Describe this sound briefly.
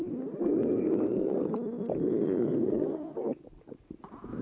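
Human stomach rumbling and gurgling, loud and nearly continuous.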